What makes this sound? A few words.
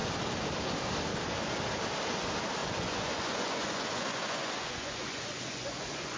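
ocean waves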